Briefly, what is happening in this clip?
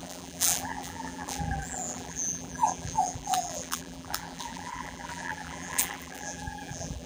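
Peanut shells being cracked open by hand, in scattered sharp clicks and cracks.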